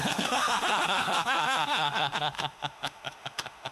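Men laughing together, loud and overlapping for the first couple of seconds, then dying down into scattered chuckles.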